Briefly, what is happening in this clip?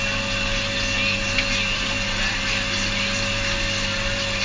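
Tractor engine running steadily, heard from inside the cab: a low drone with a steady higher whine over it.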